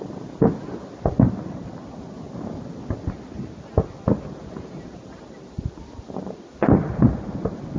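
Aerial firework shells bursting: separate sharp bangs, the loudest a pair about half a second in, two more near the middle, and a quick cluster of reports near the end.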